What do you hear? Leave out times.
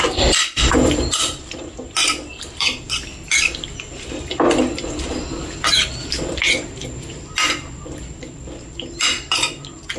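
Metal spoon clinking and scraping on a ceramic plate, mixing sliced pork in a wet marinade.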